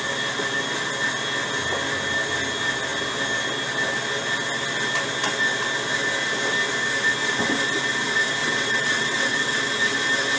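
Electric stand mixer running steadily as it kneads bread dough, its motor giving a steady high-pitched whine.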